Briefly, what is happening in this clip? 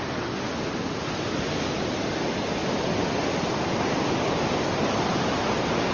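Storm surf.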